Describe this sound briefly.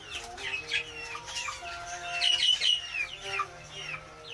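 Chickens clucking, with many short high chirps throughout and a louder flurry of calls late on.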